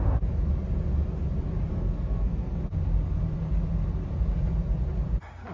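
Steady low rumble of road and engine noise inside a car cruising at freeway speed. It cuts off suddenly near the end.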